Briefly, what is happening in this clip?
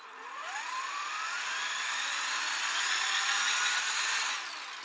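Traxxas X-Maxx electric motor driving its dry-running open pinion gears and drivetrain with the wheels spinning freely.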